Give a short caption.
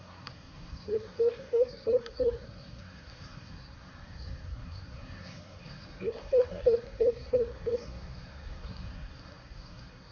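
Greater coucal calling.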